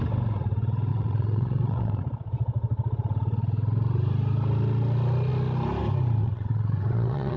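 Yamaha FZ25's 249 cc single-cylinder engine and exhaust under way, accelerating along the road. The note wavers and pulses briefly about two seconds in, then settles and climbs in pitch near the end.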